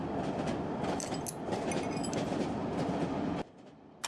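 Train running on the rails: a steady rumbling clickety-clack that cuts off suddenly about three and a half seconds in.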